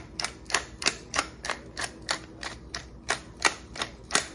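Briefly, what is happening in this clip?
Hand-twisted pepper grinder cracking peppercorns.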